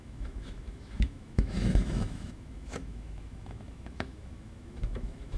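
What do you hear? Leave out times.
Cotton embroidery floss drawn through 18-count cross-stitch fabric held taut in a hoop.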